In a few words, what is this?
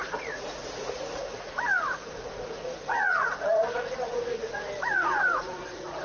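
animal call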